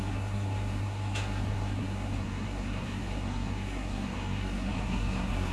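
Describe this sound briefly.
Heavy engine running steadily, with a few faint clicks.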